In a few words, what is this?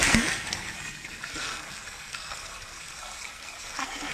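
sea waves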